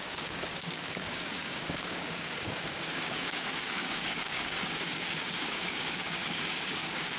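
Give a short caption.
Steady hiss of water in wet forest, like running water and dripping.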